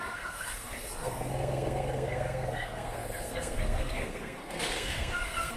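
People talking in the background, with a steady low hum for about a second and a half near the start and a low thump about four seconds in.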